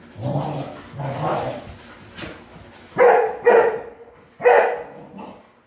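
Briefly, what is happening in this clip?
Dog barking.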